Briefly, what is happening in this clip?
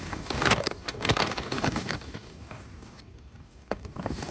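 Plastic trash bags and a plastic mailer rustling and crinkling irregularly as gloved hands rummage through them, with small clinks of jewelry being handled.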